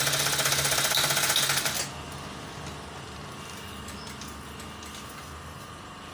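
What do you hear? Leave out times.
Industrial lockstitch sewing machine stitching a shoulder seam in two runs.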